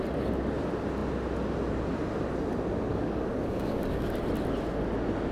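Steady rushing of a fast-flowing river current, an even noise with no breaks.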